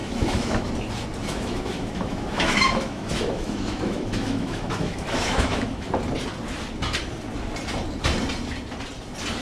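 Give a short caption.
Steel-wheeled mine car rolling along the underground rail track, its wheels clattering and clanking over the rails with a steady rumble.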